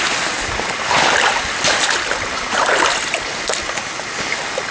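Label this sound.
water splashing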